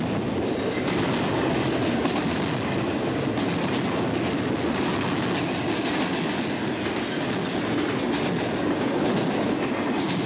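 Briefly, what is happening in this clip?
Double-stack intermodal container train rolling past close by: a loud, steady rumble of its well cars' steel wheels running on the rails.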